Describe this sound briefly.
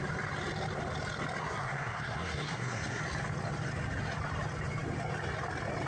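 Class 37 diesel locomotive working hard at the head of a passenger train, heard from a carriage along with the steady rumble of wheels on rail while the train runs at speed.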